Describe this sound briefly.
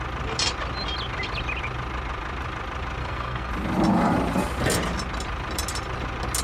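Tractor engine running at a steady idle just after starting.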